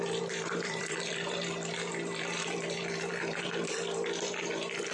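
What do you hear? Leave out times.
Chicken pieces frying in hot oil in a pan.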